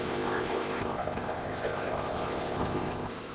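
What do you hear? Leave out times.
Road traffic: vehicle engines running.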